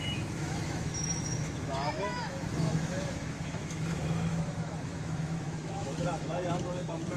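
Steady low hum of busy street noise, with voices talking briefly in the background.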